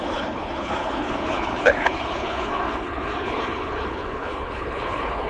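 Twin jet engines of a Delta Boeing 757-200 on final approach, a steady jet noise, with a short blip about two seconds in.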